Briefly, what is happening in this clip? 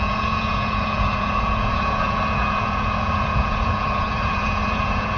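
Combine harvester running steadily with a constant hum and low rumble.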